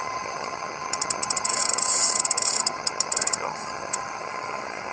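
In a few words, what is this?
fishing reel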